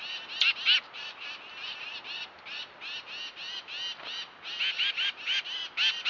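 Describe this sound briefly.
Chickadees giving their chick-a-dee call over and over: each bout opens with a high thin note or two and runs into a long, rapid string of buzzy 'dee' notes.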